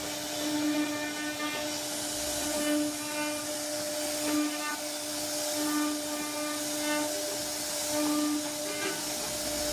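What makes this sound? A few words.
CNC router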